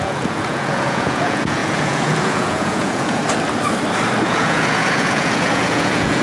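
Steady motorway traffic noise, with tyres hissing on a wet road. It swells as a vehicle passes about four and a half seconds in, and a few short knocks sound over it.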